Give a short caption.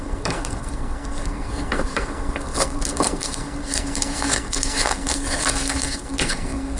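Plastic courier mailer bag crinkling and tearing as it is handled and opened by hand, a long run of rustles and sharp crackles.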